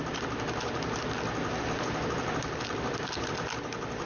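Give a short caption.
Plastic 5x5 speed cube clicking and clattering as its layers are turned in quick, irregular bursts during a speedsolve, over a steady low hum.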